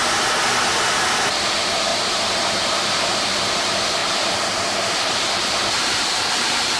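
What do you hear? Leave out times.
Homemade jet engine running at high speed: a loud roar of rushing exhaust under a piercing turbine whine.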